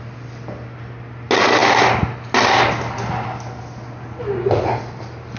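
Glass marbles flicked and rolling across a hard floor: two loud clattering rolls about a second apart, each dying away, then a fainter one near the end.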